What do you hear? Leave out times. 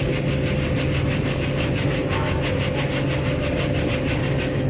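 Damp ground rice flour being sifted through a hand sieve.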